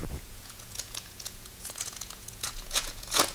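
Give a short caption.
Trading cards and their plastic and foil packaging being handled.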